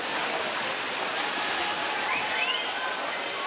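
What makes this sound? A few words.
crowd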